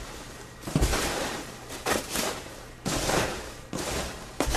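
Hands digging through polystyrene packing peanuts in a cardboard box: dry rustling and crackling in four or five bursts about a second apart.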